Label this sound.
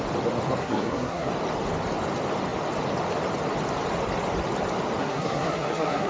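river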